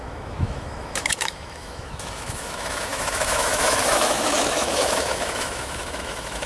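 Radio-controlled model jet's engine running with a rushing whoosh that swells to a peak about three and a half seconds in as the plane rolls past at speed, then eases off. A quick cluster of clicks about a second in.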